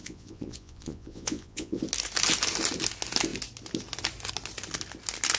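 Small plastic bags of round diamond-painting drills crinkling as they are handled and turned over, in an irregular crackle that gets busier about two seconds in.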